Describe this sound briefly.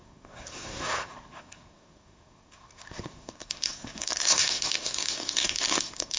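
Foil wrapper of a Pokémon trading card booster pack crinkling and tearing open, with the cards being pulled out.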